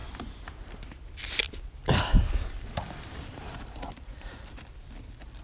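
Plastic water bottle being handled and its cap worked by hand, with a few short crackling rustles about one and one and a half seconds in.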